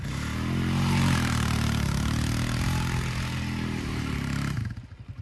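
Arctic Cat DVX 250 ATV engine held at high revs under hard throttle as the quad spins a donut on grass, with a hiss over it. About five seconds in, the throttle comes off and the engine drops to a loping idle.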